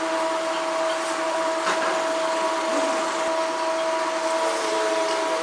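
A steady machine hum with a faint hiss, holding several unchanging tones, and one light tap about two seconds in.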